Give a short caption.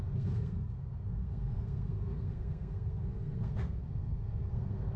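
Z20500 double-deck electric train running on the track, heard from the front cab: a steady low rumble with a steady hum over it. Scattered sharp clicks and knocks come through.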